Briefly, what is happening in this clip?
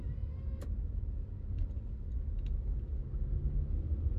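Steady low rumble of a car's engine and tyres on a wet road, heard from inside the cabin, with a few faint ticks here and there.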